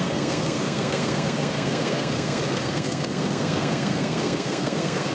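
Steady, loud rushing of running water in a vegetable-washing line, where halved napa cabbages are being washed in water troughs.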